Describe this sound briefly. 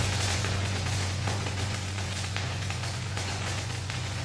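Stick (shielded metal arc) welding with a 3.15 mm flux-coated electrode, laying a practice bead.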